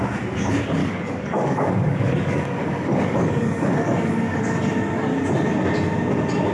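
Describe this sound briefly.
SMRT C151 first-generation Kawasaki metro train pulling into the station platform.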